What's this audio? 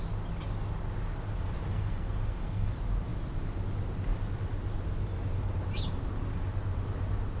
Soundscapes > Nature
Sub-Urban Garden Ambience with Birds Singing
Just the ambience of my garden, with the sounds of nature, the occasional vehicle going by and a bit of wind. Recorded with a 1st Generation DJI Mic and Processed with ocenAudio